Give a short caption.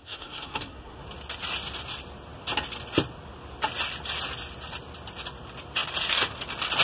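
Raw chicken drumsticks being picked up and turned over on an aluminium-foil-lined tray.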